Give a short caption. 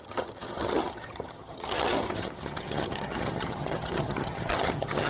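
Wood pellets pouring from a plastic zip-top bag into a pellet smoker's hopper.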